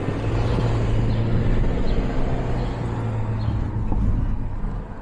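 A car driving past close by, its engine hum and tyre noise steady, then falling away about four and a half seconds in.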